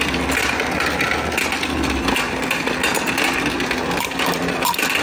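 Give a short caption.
Small toys clicking and clattering as a child handles and plays with them: a rapid, irregular run of light clicks.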